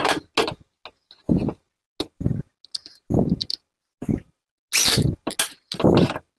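Scattered clicks and knocks of hand tools and a chainsaw body being handled and set down on a steel workbench, with louder clacks about four and a half and five and a half seconds in.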